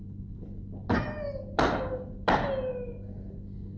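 Three sharp knocks, evenly spaced a little under a second apart, each leaving a brief ringing tone that dies away.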